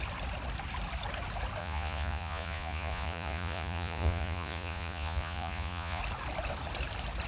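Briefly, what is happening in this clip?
Steady rushing background noise, like running water.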